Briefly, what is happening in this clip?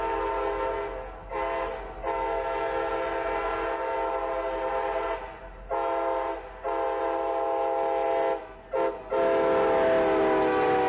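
Multi-chime air horn of a CSX track geometry train's locomotive sounding a series of long and short blasts as the train approaches. The blasts grow louder, and the chord slides down in pitch during the last, loudest blast as the train passes.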